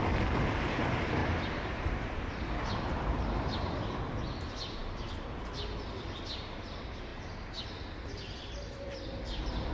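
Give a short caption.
A vehicle passing by.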